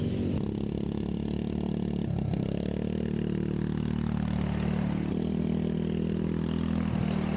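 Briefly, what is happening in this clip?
Snowmobile engines running.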